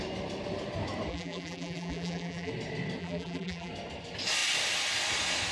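Randen Mobo 2001-series tram car pulling slowly into the platform with a low running rumble, then a sudden loud hiss of released compressed air about four and a half seconds in, fading over a second or so as the car comes to a stop.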